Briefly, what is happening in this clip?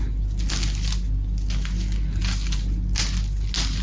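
Irregular sharp clicks and crinkling from a cat wand toy's shiny ribbon streamers being swished and batted about, over a steady low hum.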